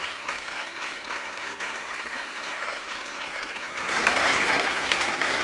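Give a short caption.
Audience applauding.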